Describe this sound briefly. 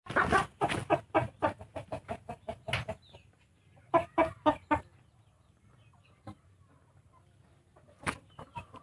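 Shamo chickens clucking.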